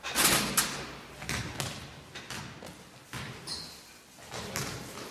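A basketball thudding on a gym floor several times at irregular intervals, with a brief high squeak near the middle.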